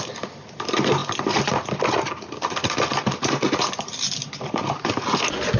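Box cutter slicing through packing tape on a cardboard shipping box: a run of irregular scrapes, clicks and tearing as the tape is cut and pulled.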